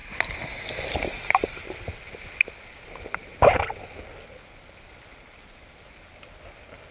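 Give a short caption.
Water splashing and gurgling as a redfish is released beside a kayak and the camera is dipped underwater.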